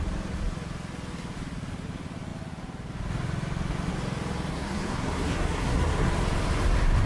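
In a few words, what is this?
motorbike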